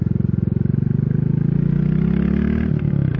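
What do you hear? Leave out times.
Royal Enfield Classic 350's single-cylinder engine pulling hard under acceleration.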